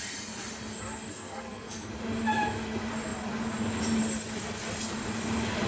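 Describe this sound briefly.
Loaded coal cars of a freight train rolling past on steel rails, a steady loud rumble and rattle of wheels and car bodies.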